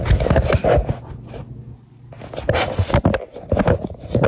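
Handling noise: a quick run of knocks, taps and scraping, in clusters with a brief lull about two seconds in.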